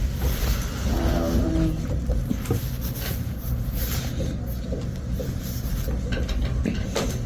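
Dry-erase marker writing on a whiteboard: short scratching, squeaking strokes over a low steady room rumble.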